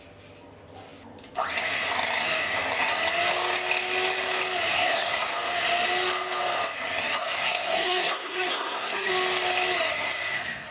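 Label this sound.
hand mixer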